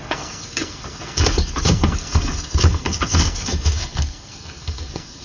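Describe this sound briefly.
Pneumatic roofing nail guns firing in quick, irregular shots.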